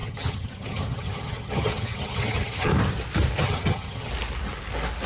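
Clear plastic packaging crinkling and rustling as a packed suit set is handled and unwrapped, with a few sharper crackles, the loudest about three seconds in and another near the end.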